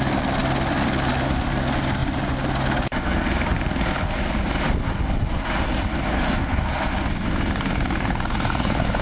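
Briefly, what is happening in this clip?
Eurocopter AS350 Écureuil helicopter hovering close by, its turbine and rotor giving a loud, steady drone.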